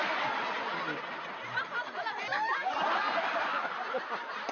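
Crowd of onlookers laughing and talking at once, a dense mix of many voices with no single speaker standing out.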